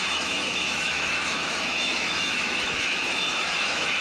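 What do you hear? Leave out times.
Short SD3-60 Sherpa's twin Pratt & Whitney PT6A turboprop engines running at taxi power as the aircraft taxis.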